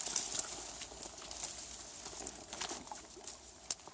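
Dry reed and grass stems rustling and crackling as someone pushes through them in rubber boots to wade into shallow water, with scattered small clicks and snaps.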